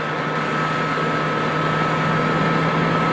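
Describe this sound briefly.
Case IH Magnum 380 CVT tractor's 8.7-litre FPT diesel engine running steadily.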